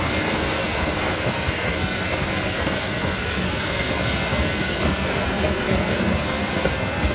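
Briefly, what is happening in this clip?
Freight train of open-top wagons rolling past on the track with a steady rumble and rattle of wheels on rail.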